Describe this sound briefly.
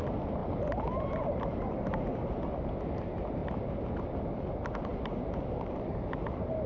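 Muddy floodwater pouring over a low weir and rushing past in a steady, loud torrent, with scattered sharp ticks.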